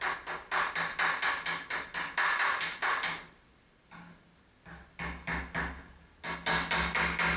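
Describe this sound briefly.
Light, quick hammer blows on the steel sheet metal of a Triumph TR250's front body panel, with a steel hammer working it against a dolly to ease a dent back into shape.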